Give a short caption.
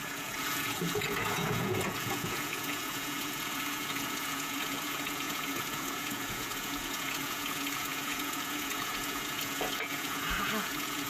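Water running steadily.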